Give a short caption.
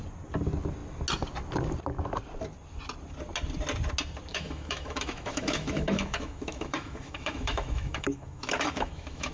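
Irregular clicks, knocks and rattles of a VW Golf Mk4's plastic door carrier panel, the window regulator module, being handled and fitted against the door's metal frame.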